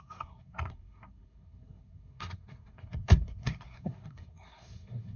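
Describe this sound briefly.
Irregular plastic clicks and knocks of a flat-blade screwdriver working at the back of a VW Polo steering wheel to push down the spring-loaded clips that hold the driver's airbag.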